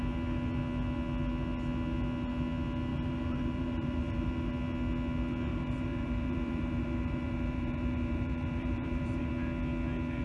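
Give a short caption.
Cabin noise of a Boeing 737-700 in flight, heard from a seat over the wing: the CFM56-7B jet engines and the airflow make a steady drone, a low rumble under a hum of several unchanging tones.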